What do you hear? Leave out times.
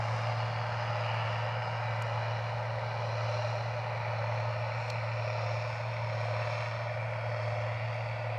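Cotton picker working the field, heard as a constant low engine drone with an even hiss above it, unchanging throughout.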